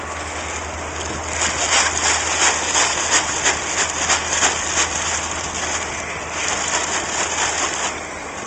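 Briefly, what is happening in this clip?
Plastic tarp rustling and crackling as it is moved over and down a saddled horse's side.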